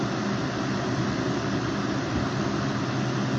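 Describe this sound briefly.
Steady background hum with hiss, unchanging throughout: a machine such as a fan or air conditioner running in the room.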